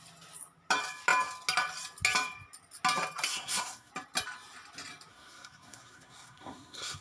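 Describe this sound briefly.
A spoon scraping and clinking against a nonstick kadhai as cumin seeds are stirred while dry-roasting, in irregular bursts of scrapes with a short ring from the pan.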